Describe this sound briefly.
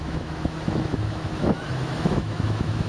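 Wind buffeting the microphone on an open cruise-ship deck, in irregular gusts over a steady low machinery hum from the ship.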